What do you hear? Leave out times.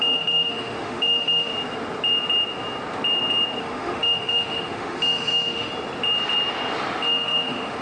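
Steady hum of heat-treatment furnace plant machinery with several steady tones.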